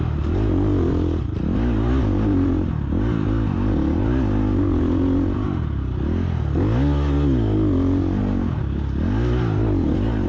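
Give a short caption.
Dirt bike engine heard onboard at race pace, the revs repeatedly climbing and dropping as the rider works the throttle and gears over rough off-road terrain. Short knocks and clatter come from the bike over the bumps.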